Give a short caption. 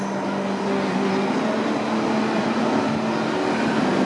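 Street traffic and city buses running and pulling away under an elevated rail line, with the rumble of a passing train.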